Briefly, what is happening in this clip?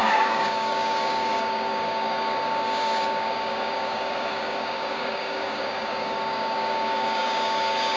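Steady motor whine of a small rotary tool and a nail-salon dust-extractor fan running together.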